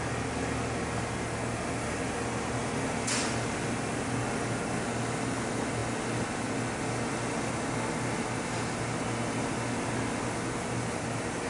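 Steady mechanical hum of shop machinery and ventilation, with a low mains-like drone under a constant hiss. A single sharp click sounds about three seconds in.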